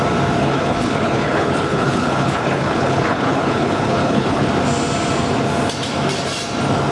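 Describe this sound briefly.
Steady, loud machine noise from a pneumatic snack stick cutter running as it cuts meat sticks, with a constant hum and scattered faint clicks.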